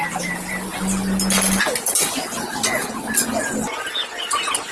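Metal clinks from tools and the rusty cast-iron treadle stand of an antique sewing machine as it is taken apart, with one loud clank about two seconds in.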